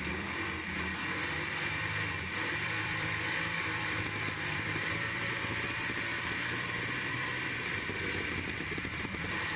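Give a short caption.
IMCA stock car's V8 racing engine under race load, recorded from on board the car.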